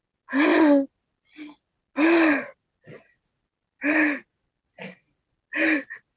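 A woman's hoarse, breathy shouts of anger release. Two loud ones come about a half and two seconds in, then a run of shorter, quieter bursts.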